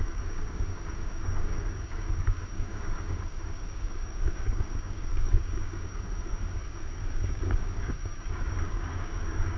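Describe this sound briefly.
Wind buffeting the microphone of a camera riding on a moving mountain bike, a steady, gusting low rumble, with fainter road and tyre noise over the asphalt.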